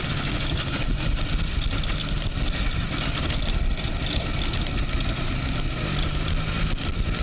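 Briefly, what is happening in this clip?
Two-stroke engine of an IZh motorcycle running steadily as it is ridden along a dirt forest track, heard from the rider's seat as a loud, continuous rumble.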